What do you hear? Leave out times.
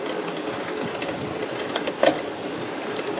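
Road bicycle ridden uphill on wet asphalt: a steady whir of the chain and drivetrain with tyre noise, broken by a few sharp clicks.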